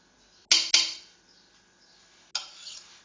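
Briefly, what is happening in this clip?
A metal fork clinking against a metal saucepan of warm apricot jam.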